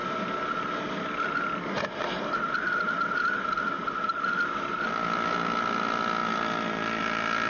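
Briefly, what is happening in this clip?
Suzuki Satria FU motorcycle engine running under way at road speed.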